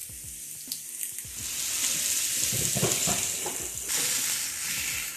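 Seasoned raw mahi-mahi fillets sizzling as they are laid one after another onto a hot cast-iron grill pan. The sizzle grows louder about one and a half seconds in and again near three and a half seconds in, as more fillets go down.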